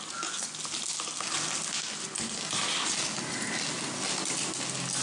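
Crunching and crackling of crispy fried chicken being bitten and chewed, with many scattered sharp crackles.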